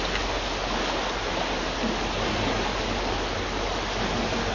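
Steady rushing of river rapids.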